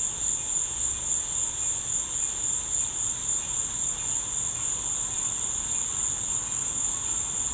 Soundscapes > Urban
Southern Alabama Golf Course at night. Next to an apartment complex with passing, distant traffic. Frogs, insects, crickets.